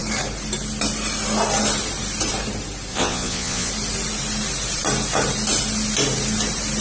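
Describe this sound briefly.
Dry fish and bamboo shoots sizzling in oil in a metal kadai while a flat spatula stirs them, scraping and knocking against the pan at irregular moments over a steady frying hiss.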